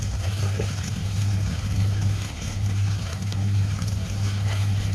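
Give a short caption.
Slices of Chinese New Year cake sizzling as they pan-fry in oil in a wok, with occasional sharp clicks and scrapes of a metal spatula turning them.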